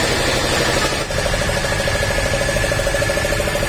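An engine running steadily, with an even, fast pulse and a steady high whine over it.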